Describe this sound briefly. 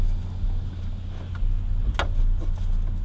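A low steady rumble, with a few sharp clicks and knocks from the tool and serpentine belt as the belt is levered onto the tensioner pulley of a BMW N52 engine.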